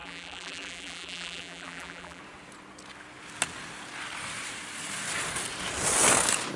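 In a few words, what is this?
skis on snow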